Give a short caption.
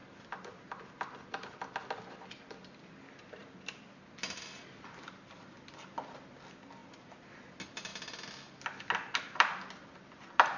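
Hex key working the small screws out of the amplifier plate on a Definitive Technology CS9080 center channel speaker. Irregular light metal clicks and clinks of the key and loose screws.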